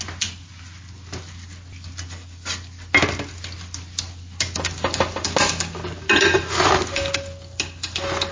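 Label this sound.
scraping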